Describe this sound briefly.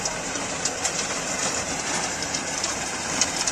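Force Sanman 6000 LS tractor with a rotavator tilling dry stubble: a steady churning noise from the tiller over the running engine, with dense crackling and snapping of dry stalks and clods. It turns quieter.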